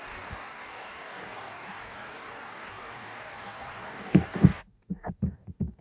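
Steady faint hiss of microphone background noise. About four and a half seconds in come two soft thumps; then the hiss cuts off and a quick, uneven run of sharp clicks and taps at the computer follows.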